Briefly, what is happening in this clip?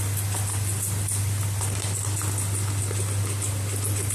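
Two guinea pigs chewing lettuce.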